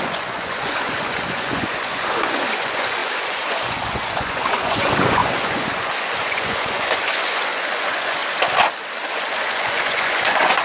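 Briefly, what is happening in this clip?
Water rushing over a shallow, rocky river rapid, heard from a kayak riding down it, with a sharp knock now and then.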